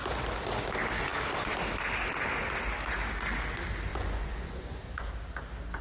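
Table tennis balls being struck by bats and bouncing on tables: a quick, irregular string of sharp clicks from more than one rally at once in a large hall.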